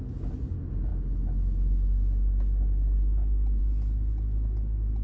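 Camping-car engine and road rumble heard from inside the cab while driving. The low rumble grows louder about a second in, then holds steady.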